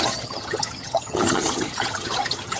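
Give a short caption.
Silver carp and other carp thrashing in shallow water inside a hauled-in seine net, sending up irregular bursts of splashing.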